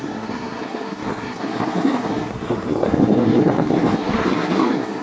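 Wind buffeting the microphone: a steady rushing noise that swells louder about three seconds in and eases after five.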